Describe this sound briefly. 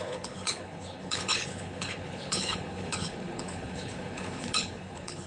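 Metal spoon clinking and scraping against a plate while eating, about a dozen short, irregular clicks.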